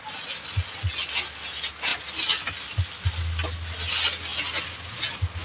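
Busy street-market bustle: irregular dull thumps and light clatter, with a steady low hum coming in about halfway through.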